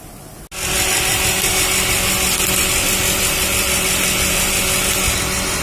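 Chicken pieces sizzling in a frying pan once the cooking liquid has boiled off: a steady hiss with a few crackles over a faint steady hum. It starts abruptly less than a second in.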